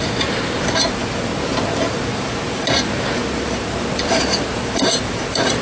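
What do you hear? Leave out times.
Light clicks and scrapes of metal tweezers working a fabric strip through the metal guides of a serger's bias binder attachment, with the fabric rubbing against the metal.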